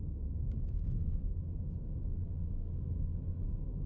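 Steady low rumble of a 2012 Jeep Patriot being driven, engine and road noise heard from inside the cabin, with a few faint ticks about a second in.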